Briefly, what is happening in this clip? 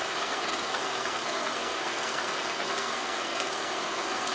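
Steady, unchanging mechanical hum and hiss with no distinct events. It does not come from the filmed scene, which is silent footage.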